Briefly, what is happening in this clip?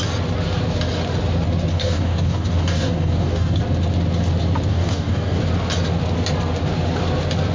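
Food-stall ambience: a steady low hum under a noisy background, with scattered sharp clicks and taps of cooking utensils and faint voices.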